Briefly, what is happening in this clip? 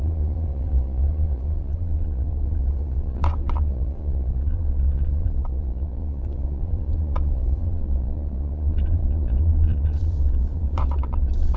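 Car interior driving noise: a steady low rumble of engine and tyres.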